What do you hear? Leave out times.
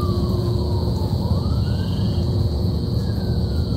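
A siren wailing steadily.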